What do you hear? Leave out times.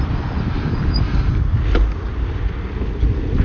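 Wind rumbling on the microphone of a bicycle-mounted camera while riding along an asphalt path.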